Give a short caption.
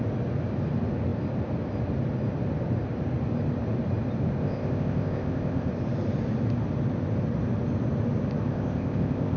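Small camera drone's propellers running: a steady whirring hum with a constant low drone and a higher whine.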